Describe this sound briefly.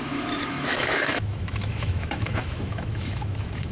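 Light metal clicks, taps and short scrapes from a screwdriver and small parts worked on an Edelbrock 1406 carburetor's aluminium air horn, over a steady background hum.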